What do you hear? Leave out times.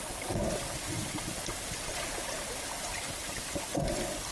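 Muffled underwater sound picked up from inside a sealed waterproof camera housing.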